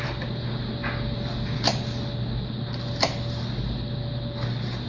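Kitchen knife dicing a red onion on a cutting board: a few soft knocks of the blade, with two sharper ones about two and three seconds in, over a steady low hum.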